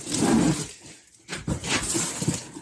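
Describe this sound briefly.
Boxes being shifted and stacked on an attic floor: rustling and scraping.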